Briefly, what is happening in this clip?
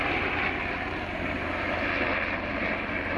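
Four-engine turboprop C-130 Hercules droning steadily as it flies over on low approach, a loud continuous propeller and engine hum.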